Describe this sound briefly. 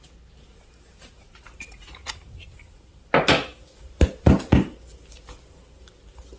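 1Zpresso J-Max hand coffee grinder being cranked, its burrs crunching dark-roast espresso beans in a dense, steady crunch.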